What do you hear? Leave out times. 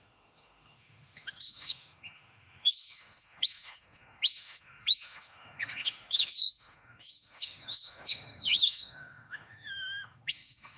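Newborn macaque screaming in distress.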